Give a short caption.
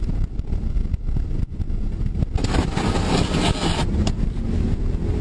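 Steady road and wind noise inside a Ford Mustang's cabin at highway speed, a low rumble throughout.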